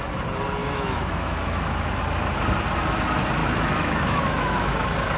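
Diesel engine of an SZM 932 wheel loader running steadily as the machine drives, a low even rumble that cuts in suddenly just after the start.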